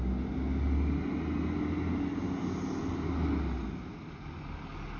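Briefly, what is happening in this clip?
Automated side-loader garbage truck's diesel engine running as it approaches and pulls up, with three long hisses of its air brakes.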